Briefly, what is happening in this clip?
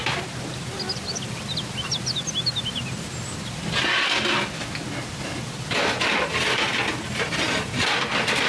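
Thin copper tubes clinking and tapping against each other as they are handled and laid in place, in scattered sharp clicks, with a few short pitched calls in the background.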